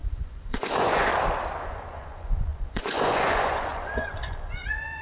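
Two shots from a Rock Island Armory M200 .38 Special revolver, about two seconds apart, each a sharp crack followed by a rolling echo that dies away over about a second.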